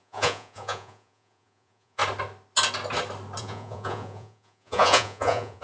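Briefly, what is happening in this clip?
Rustling and shuffling in about five bursts with short silent gaps: a beanbag being dragged, shifted and pressed about close to the microphone.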